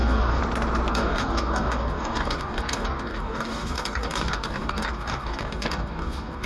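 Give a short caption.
Food sizzling and crackling in a frying pan on a portable gas stove, with scattered sharp pops throughout.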